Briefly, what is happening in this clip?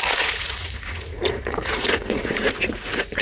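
Close-miked biting and chewing of a cream-filled dacquoise, with many small crisp crunches.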